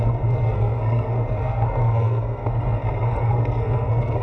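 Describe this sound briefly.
Steady low rumble and rush of wind and road vibration picked up by a handlebar-mounted GoPro Hero 4 on a bicycle rolling along a paved trail, with no letup.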